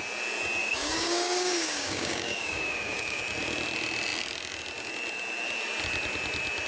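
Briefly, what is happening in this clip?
Electric mixer motor running steadily with a high whine as it whips cheesecake batter.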